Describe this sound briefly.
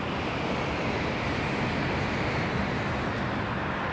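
High-speed Shinkansen train, a 700 series, passing at speed.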